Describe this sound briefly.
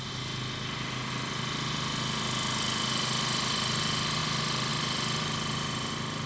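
A small engine running steadily at constant speed, a low hum with a thin steady whine above it.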